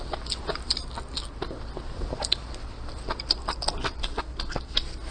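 Close-miked chewing of stir-fried velvet antler mushrooms: a dense, irregular run of quick wet crunches and mouth clicks.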